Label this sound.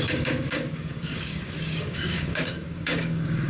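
steel utensils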